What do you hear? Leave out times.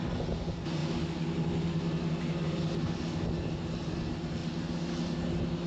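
Steady engine drone: a low, even humming note that holds level with no rise or fall.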